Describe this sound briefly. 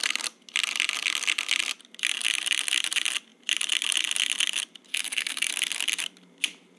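Typing on an Owlab Vento80 mechanical keyboard with stock, factory-lubed Cherry MX2A Black switches on an aluminum plate and GMK Space Cadet keycaps.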